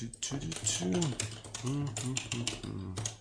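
Computer keyboard typing: a run of quick, irregular key clicks, under a low, muttered voice.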